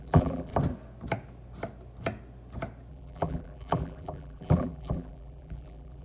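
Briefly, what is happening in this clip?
Kitchen knife chopping carrots on a cutting board.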